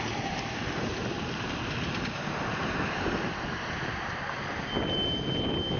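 Outdoor street ambience: wind rushing on the microphone over distant road traffic. About two-thirds of the way through, a short high steady tone sounds for about a second.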